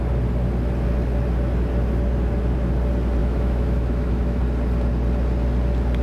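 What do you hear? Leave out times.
Steady, unchanging low mechanical drone.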